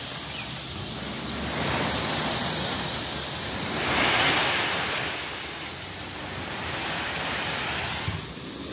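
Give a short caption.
Load sliding and pouring out of a raised tipper trailer body.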